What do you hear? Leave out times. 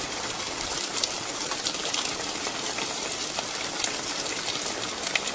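Steady rain falling: an even hiss with scattered sharp ticks of single drops.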